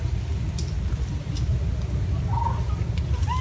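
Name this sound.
animal calls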